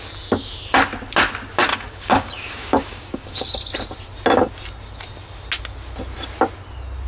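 Small hatchet, set in a short section of green lime wood, knocked on its back with a loose block of wood to drive it through and split the piece: about nine sharp wooden knocks, unevenly spaced.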